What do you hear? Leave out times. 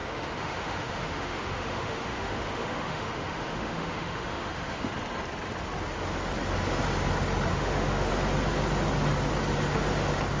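An engine running steadily.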